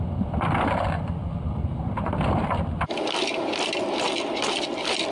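A big pot of shellfish boil (crab, clams and prawns with corn and vegetables) being shaken by its handles, the shells and pieces rattling against the pot in quick rhythmic shakes, about three a second. A low steady rumble runs under the first half.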